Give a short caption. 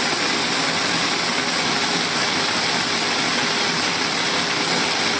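Mung bean optical color sorter running: a steady machine noise with the hiss of beans streaming from its outlets into plastic bins, holding at an even level throughout.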